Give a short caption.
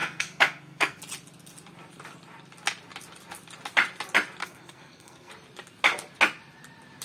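Sharp clicks and knocks, mostly in pairs, from handling an angle grinder while a homemade sanding pad is fitted onto its spindle, over a steady low hum.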